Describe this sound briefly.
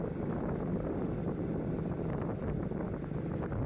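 Steady wind buffeting the microphone: a loud, dense low rumble with a few faint clicks.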